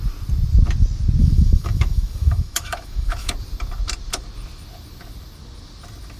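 Light metallic clicks and clinks of motor mount bolts and washers being handled and threaded in under the chassis, after a low rumble in the first couple of seconds.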